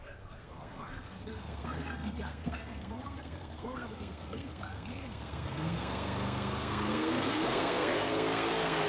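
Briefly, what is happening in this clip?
Drag-race car engines at high revs.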